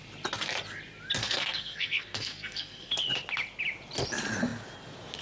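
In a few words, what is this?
birds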